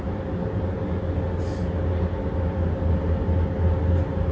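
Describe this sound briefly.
Steady low mechanical hum with a thin steady tone above it, running without change.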